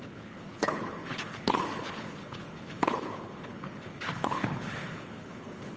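Tennis rally on a clay court: four sharp hits of racket strings on the ball, about a second apart, over a quiet arena hush.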